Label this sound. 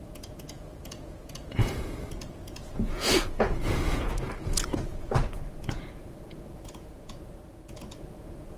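computer mouse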